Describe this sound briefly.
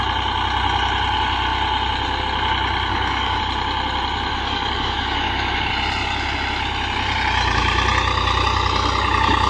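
Eicher 485 tractor's three-cylinder diesel engine running steadily under load as it drives a 7-foot Shaktiman rotavator through the soil.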